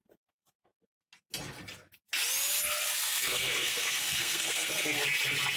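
Angle grinder starting up about one and a half seconds in, then running steadily with a high whine as its abrasive disc cuts through the steel wire of a metal grate.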